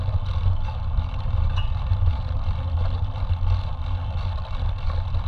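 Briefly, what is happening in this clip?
Mountain bike being ridden over a forest trail: a steady low rumble of wind and ride noise on the microphone.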